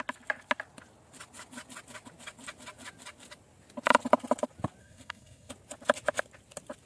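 Chef's knife chopping onion on a wooden cutting board: a run of quick, sharp knocks of the blade on the board, coming in a faster, louder burst about three and a half seconds in and again near the end.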